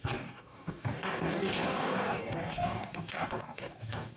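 Hands handling a plastic plug-in wire connector against the alarm unit and a cardboard box: a sharp click about a quarter second in, rustling and scraping, then a few quick clicks near the end as the connector is fitted.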